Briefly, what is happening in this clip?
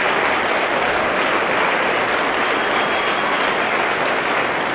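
Concert audience applauding steadily and at length.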